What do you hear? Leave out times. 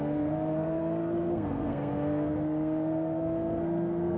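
Toyota GR Supra (MKV) engine heard from inside the cabin during a quarter-mile drag pass.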